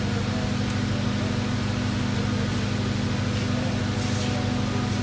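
A steady, low machine hum at an unchanging level.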